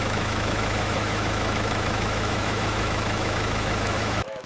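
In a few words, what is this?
car engine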